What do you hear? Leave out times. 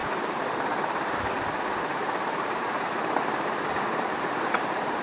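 Steady, even background hiss with no speech.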